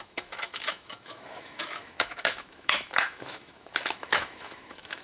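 Thin tin-can sheet metal scraping and clicking as a cut fuel shelf is pushed and worked into the slits of a tin-can rocket stove's fuel magazine: an irregular run of sharp metallic scrapes and clicks.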